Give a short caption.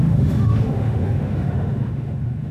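Voices of a street crowd over the steady low running of motor scooters and motorcycles.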